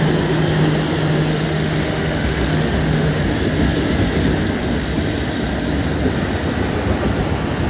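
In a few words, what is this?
bulldozer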